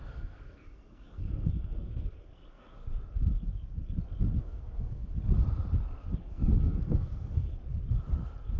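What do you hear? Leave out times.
Wind buffeting the microphone in gusts.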